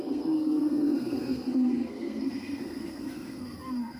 Soundscapes > Urban
final tram 35
tram, hervanta, finland